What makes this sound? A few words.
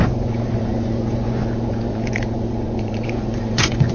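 boat engine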